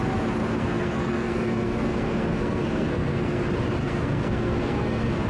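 Steady rumble inside an R160 subway car, with a constant low hum from the train's equipment.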